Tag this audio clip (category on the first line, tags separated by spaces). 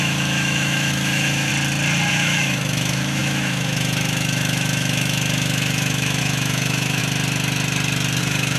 Sound effects > Other mechanisms, engines, machines
engine motor rev shutoff start